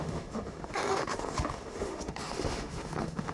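Handling sounds of a folding knife and a cardboard box: scattered clicks and knocks, with a short scraping rustle of cardboard about half a second in.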